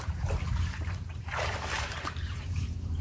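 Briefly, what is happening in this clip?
Shallow lake water sloshing and splashing in irregular bursts as a person wades out of the shallows onto the bank.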